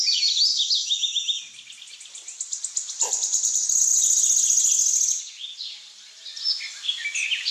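Birds chirping and trilling in the background, with a spatula scraping as it stirs spice powder into onions in a nonstick kadai through the middle.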